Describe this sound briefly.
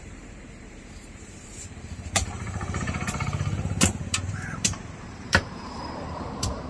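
A large knife scraping the scales off a big catla fish on a wooden chopping stump.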